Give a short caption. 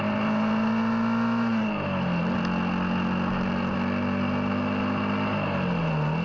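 Yamaha XTZ125's single-cylinder four-stroke engine, with a replacement muffler, heard from on the bike while riding.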